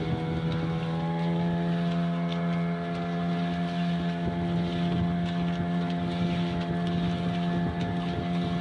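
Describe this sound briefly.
Yamaha 15 hp outboard motor running steadily under throttle, pushing the boat along at an even speed, with wind on the microphone. It runs smoothly, in normal condition.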